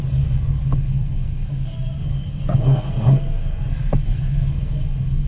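Steady low road and engine rumble of a car heard from inside the cabin on a wet road, with the windshield wipers swishing across the glass at the start and again about three seconds in.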